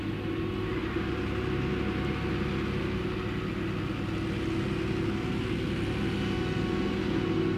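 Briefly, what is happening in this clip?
Claas Jaguar 970 self-propelled forage harvester chopping maize, its engine and chopper running steadily under load.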